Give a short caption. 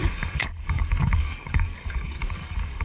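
Husqvarna WRE125 two-stroke enduro bike ridden along a dirt trail.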